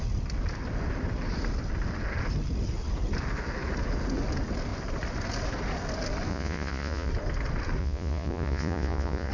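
Wind buffeting an action camera's microphone on a fast mountain-bike descent, with the tyres rolling and crunching over a dry dirt-and-gravel trail and the bike rattling over bumps.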